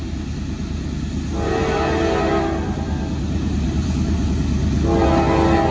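Norfolk Southern diesel freight locomotive's multi-chime air horn sounding for a grade crossing: a blast of about a second starting one and a half seconds in, then a longer one starting about five seconds in, over the steady rumble of the approaching train.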